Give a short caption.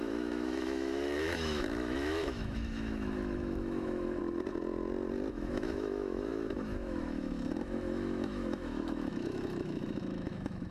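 1975 Yamaha DT400B's single-cylinder two-stroke engine running under load off-road, its pitch rising and falling with the throttle.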